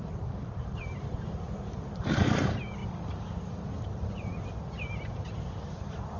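A weanling colt blows out one short, noisy snort through its nostrils about two seconds in, while faint short high chirps come and go in the background.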